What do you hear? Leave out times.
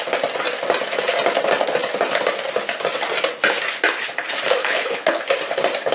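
A wire whisk beating thick chocolate batter in a plastic mixing bowl, with rapid, continuous clicking and scraping of the wires against the bowl as milk is worked in to thin the batter.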